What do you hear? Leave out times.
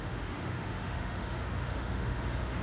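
Intermodal freight train of semi-trailers on flatcars rolling past: a steady, loud low rumble of steel wheels on rail, with a hiss above it and faint thin ringing tones.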